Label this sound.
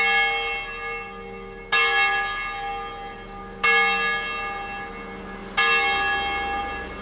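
church bell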